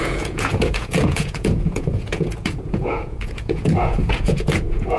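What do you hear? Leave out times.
A litter of three-week-old Goldador puppies shuffling and scrabbling on blankets and a plastic pool floor, with soft panting and small puppy noises.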